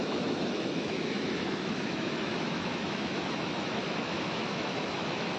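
Muddy water pouring over a dam's weir and churning into foam: a steady rushing of water.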